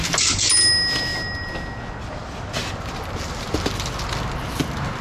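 Cardboard boxes being shifted and set down on a trailer floor, with footsteps: a heavy thud at the start, then scattered knocks. A short ringing ping about a second in, over a low steady hum.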